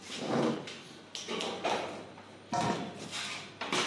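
A few sharp knocks about a second apart, each ringing briefly: cored zucchini and kitchen things being set down against a stainless steel bowl and a large aluminium pot.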